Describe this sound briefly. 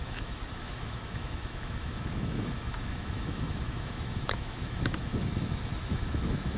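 Wind buffeting the microphone in a steady, gusting rumble.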